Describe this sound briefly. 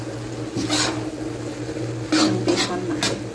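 A cooking utensil scraping and knocking against a wok as stir-fried noodles and vegetables are tossed and mixed, in about half a dozen separate strokes.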